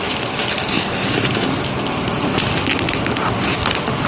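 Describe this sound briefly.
Thin plastic wrapping crinkling and rustling as it is handled and pulled off a cardboard box, with many irregular sharp crackles.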